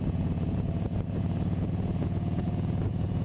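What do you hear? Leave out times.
Kawasaki Vulcan 1700 Voyager's V-twin engine running at cruising speed, heard from the motorcycle itself with wind noise.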